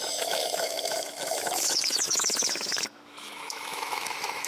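Water sloshing and pouring as mouthfuls are taken from a drinking glass and a plastic pitcher, with a rising rush about two seconds in. The sound drops off abruptly about three seconds in.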